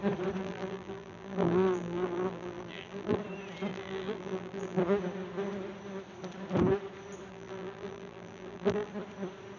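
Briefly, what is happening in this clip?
Yellow jackets buzzing around a phone's microphone: a steady low wingbeat hum that swells loudly each time one flies close, with occasional sharp clicks.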